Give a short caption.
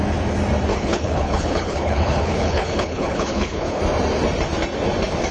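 Passenger train passing close by at speed, its wheels clattering over the rail joints in a loud, steady rumble with rapid clicks.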